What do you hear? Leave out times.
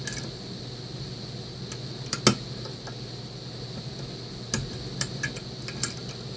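Scattered, irregular metallic clicks and ticks of a lock pick working the pins of a Mul-T-Lock Interactive cylinder held under tension.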